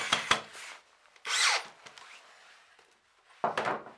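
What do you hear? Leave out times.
Sandpaper rubbed by hand on a steel axe head.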